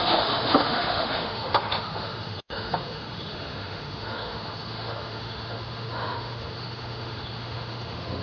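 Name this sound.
mower deck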